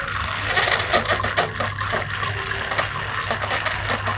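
TONE Touch 03 automatic pour-over brewer pouring water in thin streams from its showerhead onto the wet coffee bed in a Hario V60 paper filter: a steady splashing pour that starts suddenly at the beginning, one pulse of the machine's brew cycle.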